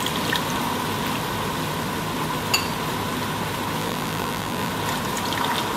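Sugar syrup boiling gently in a saucepan, a faint steady bubbling hiss, with one light click about two and a half seconds in.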